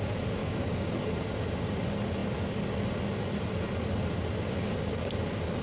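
A steady low machine hum of room background noise, with one faint tick near the end.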